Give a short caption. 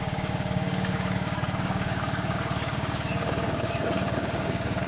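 Motorcycle engine of a sidecar taxi running steadily while riding along.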